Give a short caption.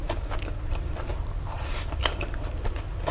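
Close-miked chewing of a mouthful of honey garlic chicken noodles, with many sharp wet mouth clicks and smacks.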